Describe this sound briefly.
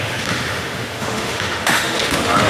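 Basketballs bouncing on a gym floor, each bounce echoing in the large hall, over background voices.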